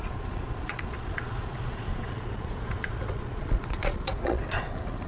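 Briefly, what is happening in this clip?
Scattered metal clicks and knocks as the pin and end fitting of a new gas strut are worked into an RV awning arm's bracket.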